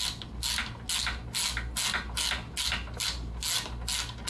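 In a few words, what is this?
ratchet wrench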